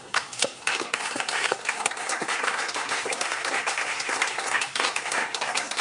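Audience applauding: many hands clapping steadily at the end of a read piece, starting just after the opening and stopping at the very end.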